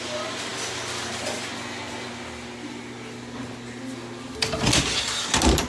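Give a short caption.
Closet door being handled.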